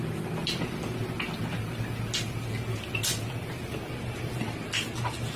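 Eating sounds: irregular wet lip smacks and sharp mouth clicks while chewing rice eaten by hand, about seven in all, over a steady low hum.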